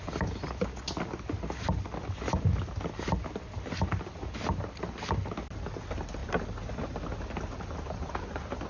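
Knife slicing through tomatoes and knocking on a wooden chopping board: a run of sharp taps roughly one every two-thirds of a second, stopping about two-thirds of the way through.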